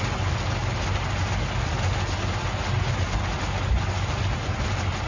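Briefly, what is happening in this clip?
Pork loin steaks simmering in sauce in a frying pan, bubbling and crackling steadily. A steady low hum runs underneath.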